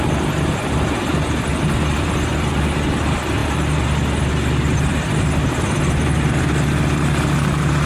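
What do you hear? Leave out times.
Small AJ217 rice combine harvester running steadily as it cuts and threshes standing rice, its engine giving an even mechanical hum.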